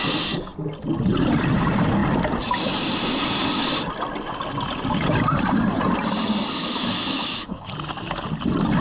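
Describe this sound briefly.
Scuba diver breathing through a regulator underwater: a hiss on each inhale.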